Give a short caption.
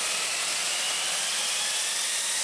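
Jetstar Airbus A320-232's IAE V2500 turbofan engines running up for takeoff.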